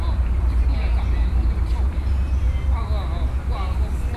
Sitting in the Park, Birds singing, Traffic Sound, A group of people chatting and rest